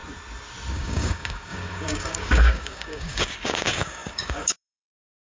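Low room sound with faint indistinct voices and a low electrical hum, broken by knocks and bumps. The loudest is a heavy thump about two and a half seconds in. The sound cuts off abruptly about four and a half seconds in.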